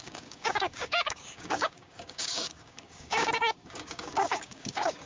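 Screws squeaking as a screwdriver turns them out of a 1975 Tappan microwave oven's metal casing: about eight short, pitched squeals that bend in pitch, with a brief scrape about halfway.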